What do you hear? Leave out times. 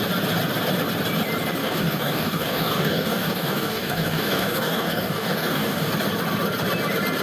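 John Deere combine harvester's diesel engine running steadily as the machine drives slowly through a muddy paddy field.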